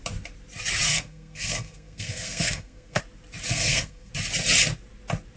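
Silicone spatula scraping and stirring thick brownie batter in a mixing bowl: a series of irregular scraping strokes, about one or two a second.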